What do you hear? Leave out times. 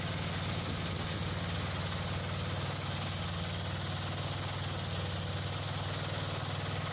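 Kohler Command CH16S single-cylinder engine on a Cub Cadet 2166 garden tractor, running steadily on its newly fitted ignition module.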